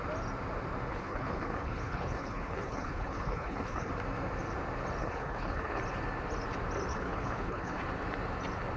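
DR1A diesel multiple unit running steadily at low speed, its engine and running gear a constant rumble heard through an open carriage window. Short, faint high chirps recur now and then over it.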